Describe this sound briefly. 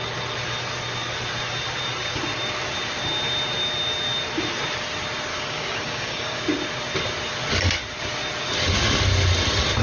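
JACK Shelly-IIEC lockstitch sewing machine with a direct-drive servo motor: a steady hum with a faint high whine while it stands.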